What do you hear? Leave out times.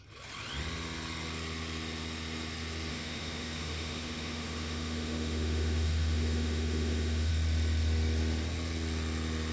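Electric pressure washer running and spraying a jet of water onto an air conditioner's evaporator coil.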